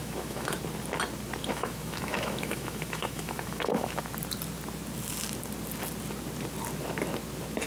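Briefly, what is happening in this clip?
Close-miked eating sounds of Twinkie snack cakes: a bite into the soft sponge cake.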